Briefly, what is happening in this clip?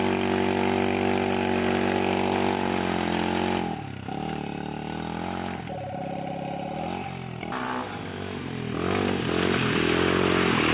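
A 150cc ATV engine is held at high revs as the quad churns through mud.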